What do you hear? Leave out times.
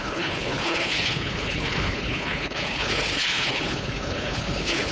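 Automatic stand-up pouch packing machine running.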